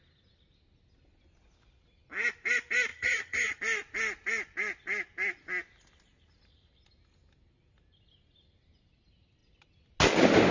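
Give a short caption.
A live hen decoy duck quacking to call in drakes.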